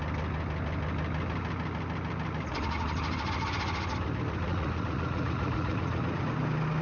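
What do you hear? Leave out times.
A 7.3-litre turbo IDI diesel V8 in a '94 Ford F-350 tow truck idling with diesel clatter.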